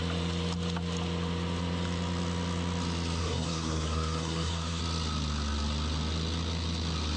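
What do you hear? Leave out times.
Ventrac compact tractor engine running hard, driving a KC220 stump grinder. Its pitch sags briefly several times and recovers, the engine loading down as the cutting wheel bites into the stump.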